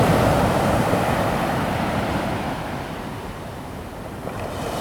On the beach, Sound of the waves
Zoom H2n MS+XY